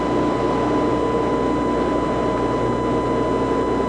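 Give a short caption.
Steady drone of a large boat underway: engine rumble mixed with rushing wind and water, with a thin, steady high tone over it.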